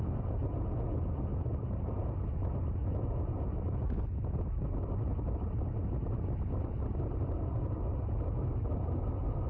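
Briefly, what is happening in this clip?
Steady wind rush on the microphone of a bike-mounted camera at about 55 to 60 km/h, mixed with tyre and road noise.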